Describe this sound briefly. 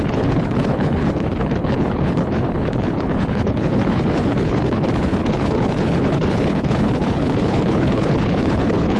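Motorboat running fast on open water, about 40 mph: a loud, steady rush of wind on the microphone mixed with engine and hull noise, unchanging throughout.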